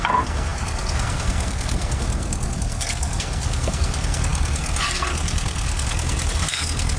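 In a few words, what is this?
steam engine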